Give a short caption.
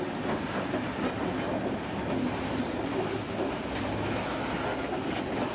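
Diesel freight locomotive running under load as it hauls a train of loaded coal wagons past, the wagons' wheels clattering and squealing on the curving track.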